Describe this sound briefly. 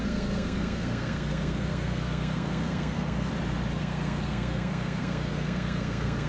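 Engine of a small car running at a fairly steady speed while driving over grass and dirt, its pitch stepping up and down a few times, over a steady rush of wind and road noise.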